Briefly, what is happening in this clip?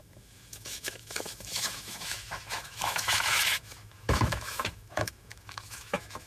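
Paper being handled: sheets rustling and sliding over one another.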